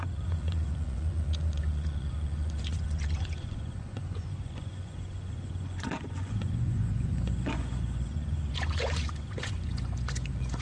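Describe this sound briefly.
Hands digging and scooping in wet mud and shallow muddy water: irregular sloshes, trickles and wet slaps.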